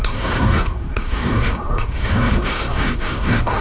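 Steel skew chisel being honed on a coarse oiled bench stone: a repeated scraping of the bevel across the stone in strokes with brief breaks, merging the bevels into one rounded cutting edge.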